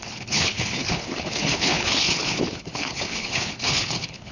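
Thin plastic bag crinkling in irregular bursts as it is handled, with the packaged bread inside.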